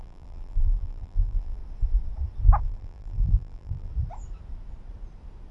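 Four short, sharp animal calls, spaced irregularly over about six seconds, over a low, patchy rumble.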